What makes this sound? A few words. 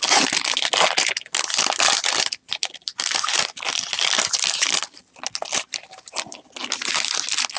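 foil wrapper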